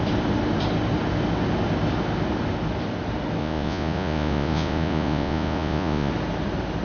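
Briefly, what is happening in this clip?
Steady running noise of a train, an even rumble with a low hum and a few faint, short clicks.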